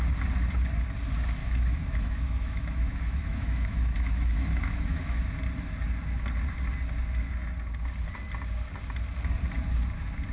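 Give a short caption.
Airflow buffeting the microphone of a camera mounted on a hang glider's wing in flight: a steady, low wind rumble that swells and eases slightly.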